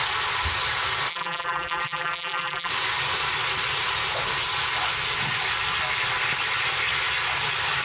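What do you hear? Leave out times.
Food sizzling steadily in a hot pan.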